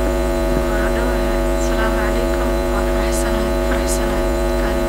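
Steady electrical mains hum in the microphone's audio chain, a constant buzz-like drone with many overtones, with a woman's voice faintly audible beneath it.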